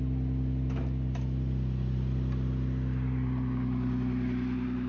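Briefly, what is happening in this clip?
Nissan 350Z's 3.5-litre V6 idling steadily.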